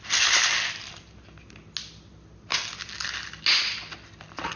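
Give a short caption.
Small plastic beads poured and dropped onto slime in a plastic tray, with clicks and crunching from plastic makeup packaging being handled and opened.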